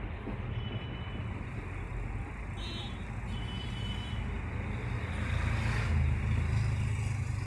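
Steady low background rumble and hiss with no distinct events, swelling a little about six seconds in.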